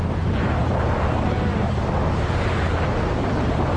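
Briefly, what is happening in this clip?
Wind buffeting the microphone on a moving motorcycle, loudest throughout, with the Harley-Davidson Low Rider S's V-twin engine running steadily underneath at cruising speed.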